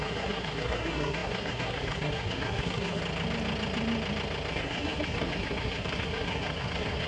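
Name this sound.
vehicle engine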